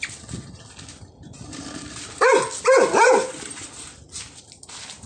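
Dog barking three times in quick succession about two seconds in, each bark dropping in pitch.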